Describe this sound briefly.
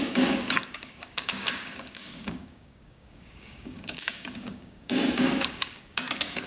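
Ratchet torque wrench clicking in repeated bursts of quick ratchet strokes, with short pauses between, as the two-stroke's cylinder head nuts are tightened to 18 foot-pounds.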